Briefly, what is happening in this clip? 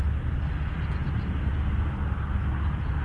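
Steam locomotive approaching at a distance, heard as a steady low rumble with a hiss over it and no distinct exhaust beats.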